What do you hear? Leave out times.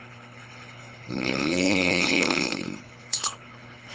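A man snoring with his mouth open.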